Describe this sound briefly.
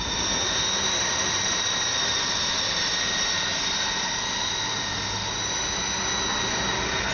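E-Sky Lama V4 coaxial electric RC helicopter flying.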